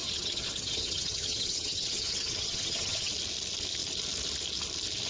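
Steady hiss of light rain (drizzle) falling.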